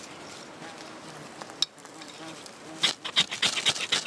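Ferro rod struck with a knife to throw sparks into a tinder bundle of wood shavings: one sharp scrape, then about a second later a quick run of about a dozen rasping scrapes as the sparks catch.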